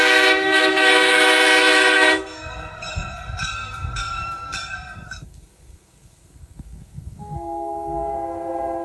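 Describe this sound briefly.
Restored Nathan Airchime K3L three-chime train horn blowing its chord on compressed air.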